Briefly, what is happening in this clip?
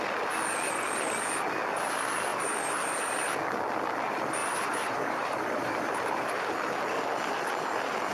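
Motorcycle riding at a steady speed: the engine running evenly under a dense, unbroken rush of wind and road noise.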